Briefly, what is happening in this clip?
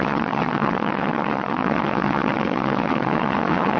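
Propeller aircraft engine running steadily in flight: an even, low hum that holds one pitch throughout.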